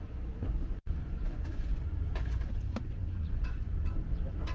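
Steady low mechanical hum in a food-truck kitchen, with scattered light clicks and taps of cooking utensils at a griddle. The sound cuts out for an instant about a second in.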